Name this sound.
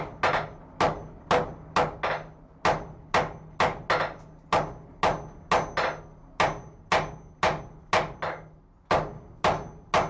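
hammer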